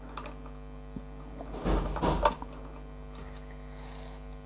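Alligator-clip leads being handled and clipped onto an amplifier's speaker terminals: a rustle ending in a sharp click about two and a half seconds in, over a faint steady mains hum.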